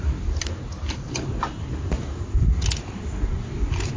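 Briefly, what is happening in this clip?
Scattered light metallic clicks and taps of a socket wrench on a long extension being worked on top of an engine, irregularly spaced.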